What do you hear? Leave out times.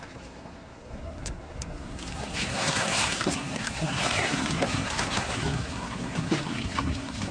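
Swimming-pool water splashing and sloshing as a person struggles in it.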